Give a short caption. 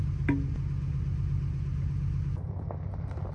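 Pickup truck engine idling with a steady low drone.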